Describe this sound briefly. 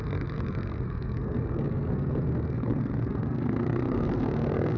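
Vehicle engine running loud and steady under way.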